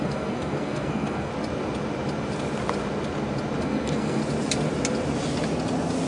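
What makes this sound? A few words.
car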